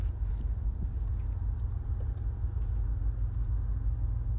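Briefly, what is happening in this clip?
Steady low rumble with a few light clicks from hands working on the engine's wiring and parts.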